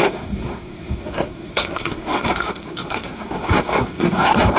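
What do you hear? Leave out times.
Doll packaging being handled and worked open.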